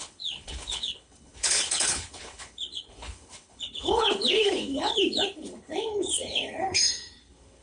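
Small pet birds chirping, short high chirps repeated throughout, with a brief rustling noise about two seconds in.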